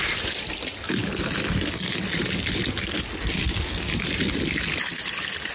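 Water from a garden hose splattering steadily onto broad plant leaves and wet soil, an uneven pattering hiss.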